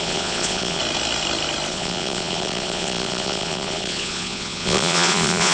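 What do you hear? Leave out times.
Chainsaw revved in short bursts, the engine pitch rising and falling with each squeeze of the throttle.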